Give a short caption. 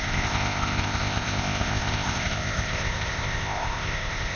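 Eicher 333 tractor's three-cylinder diesel engine running steadily under load, hauling a heavily loaded trolley.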